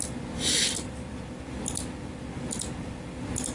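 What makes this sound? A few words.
computer mouse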